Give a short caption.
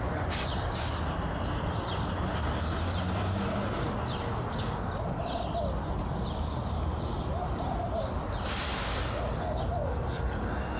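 Birds calling.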